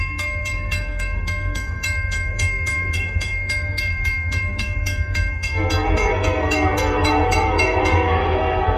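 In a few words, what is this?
crossing bell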